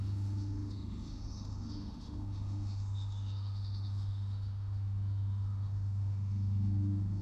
Soundscapes > Nature
A recording at Wolseley Nature reserve.
nature, plane, distant, wildlife, recordings, birds